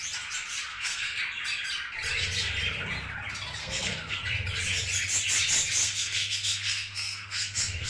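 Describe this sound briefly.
A flock of budgerigars chattering and squawking nonstop, a dense mix of warbling calls and sharp chirps.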